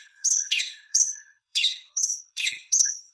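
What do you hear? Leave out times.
Male white-rumped shama (murai batu) singing loudly: a run of sharp, sweeping whistled notes.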